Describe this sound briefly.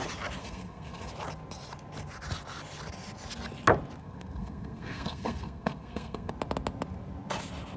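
Pages of a book being handled and turned: paper rustling and swishing.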